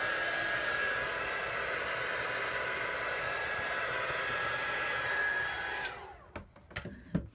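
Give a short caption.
Small handheld hair dryer blowing on freshly applied chalk paste.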